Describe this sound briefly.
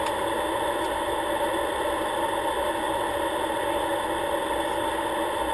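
Steady drone of an aircraft's engine and airflow, heard inside the cockpit in flight.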